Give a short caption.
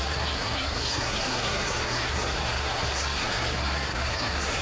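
Low steady room rumble with a small bird singing over it.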